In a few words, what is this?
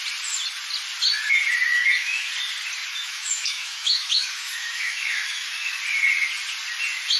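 bird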